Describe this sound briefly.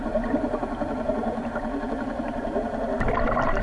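Water rushing past an underwater camera as a trolled lure is pulled along, with a steady low motor drone carried through the water.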